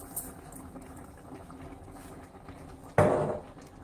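Stew simmering in a steel pot, with a faint steady bubbling hiss. About three seconds in comes one short knock, the loudest sound here.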